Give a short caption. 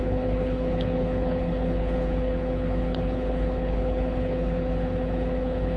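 Harbor Breeze Builders Best 52-inch ceiling fan running steadily, its motor hum mixed with the steady drone of a space heater.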